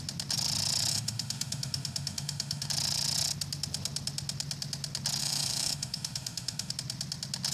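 Melnor impact sprinkler running: its spring-loaded arm clicks rapidly against the water jet, about ten clicks a second, in runs of a second or two broken by short stretches of plain spray hiss.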